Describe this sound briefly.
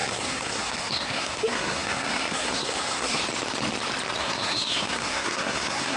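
Steady rain falling on garden foliage: an even patter throughout, with short, high-pitched sounds scattered through it.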